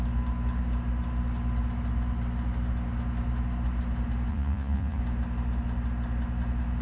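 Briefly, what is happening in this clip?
Diesel engine of a JLG 150-ft Ultra Boom lift running steadily, powering the hydraulics as the boom is worked.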